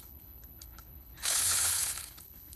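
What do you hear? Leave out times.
Cordless electric ratchet running in several short bursts to back out fasteners, after a stretch of quieter clicking and scraping of hand work. A steady low hum runs underneath.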